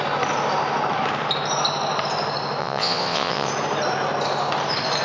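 Basketball play on an indoor court: the ball bouncing, and short high squeaks of basketball shoes on the floor, over a steady hubbub of the hall.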